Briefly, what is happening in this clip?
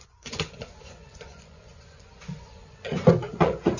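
Clinks and knocks of kitchen utensils against a metal kadai on a gas hob: a couple of single clicks.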